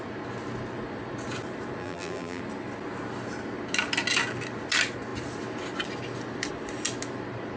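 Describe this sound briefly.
Hard plastic clicks and clacks from 3D-printed speaker-case parts being handled and fitted together.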